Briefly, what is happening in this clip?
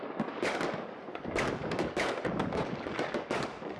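Fireworks and firecrackers going off all around in a dense, loud barrage.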